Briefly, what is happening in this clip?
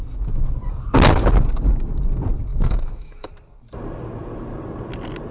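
Car collision heard from the vehicle's dashcam.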